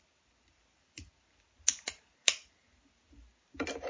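Plastic LEGO pieces clicking together as a door is pushed into its door frame: a few separate sharp clicks, then a quick run of clicks and knocks near the end.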